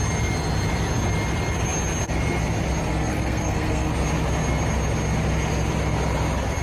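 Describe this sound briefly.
A Kenworth semi truck's diesel engine runs steadily as the tractor-trailer moves slowly past at low speed, giving a steady low rumble.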